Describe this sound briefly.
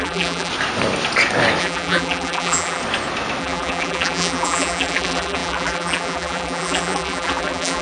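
Young puppies playing and wrestling together, with scuffling and scattered light clicks, and a few short puppy vocal sounds.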